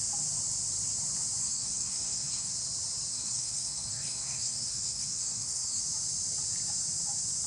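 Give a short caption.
Steady high-pitched drone of an insect chorus.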